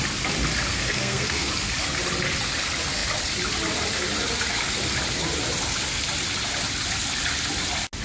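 Steady hiss of running water trickling in a garden water feature, with faint voices in the background.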